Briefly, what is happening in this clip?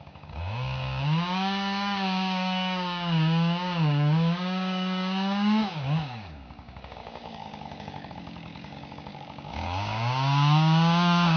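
Chainsaw cutting into the trunk of a large pine being felled.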